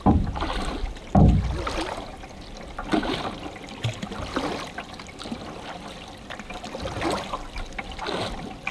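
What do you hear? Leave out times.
A canoe being paddled: water splashing and lapping at the hull.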